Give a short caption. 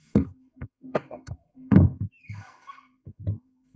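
A series of irregular knocks and thumps picked up over a video-call microphone, with a faint steady hum between some of them.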